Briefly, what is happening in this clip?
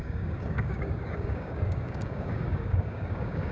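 Wind rushing over the microphone and a steady rumble of tyres and road from an e-bike being ridden at about 22 km/h.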